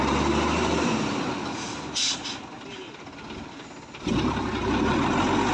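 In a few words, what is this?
truck engine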